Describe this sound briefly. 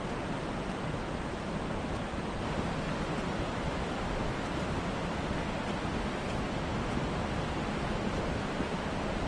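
Steady rush of flowing creek water, an even hiss that does not change.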